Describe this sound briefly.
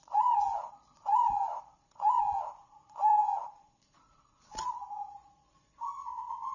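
Zebra dove (perkutut) cooing.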